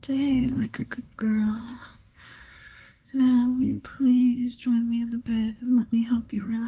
Speech > Solo speech
I've been waiting patiently for you all day, now can I help you relax?
Daddy, Sexy